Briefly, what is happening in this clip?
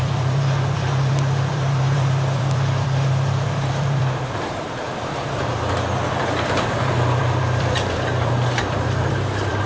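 Miniature passenger train running, heard from one of its open cars.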